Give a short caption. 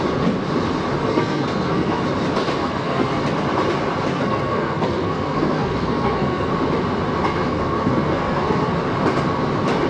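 Shin-Keisei 8000 series electric train running on jointed track, heard from the cab: steady running noise with irregular clicks of the wheels over rail joints and a steady high whine.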